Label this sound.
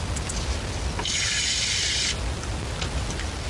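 syringe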